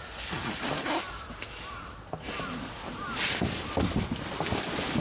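A zipper being pulled in short strokes, with fabric rustling and a few sharp clicks.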